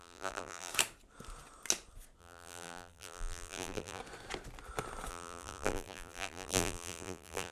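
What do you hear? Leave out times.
Cardboard packaging being opened and handled: a retail box's flaps and inner cardboard box scraping and sliding against each other, with rustling and irregular sharp clicks and taps.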